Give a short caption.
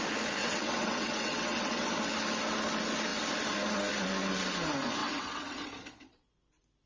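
Electric mixer grinder blending cucumber and curd in its steel jar.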